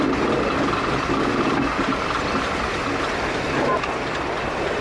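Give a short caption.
Diesel multiple unit rolling slowly, heard from an open window.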